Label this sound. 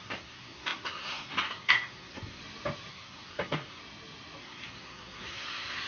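frying pan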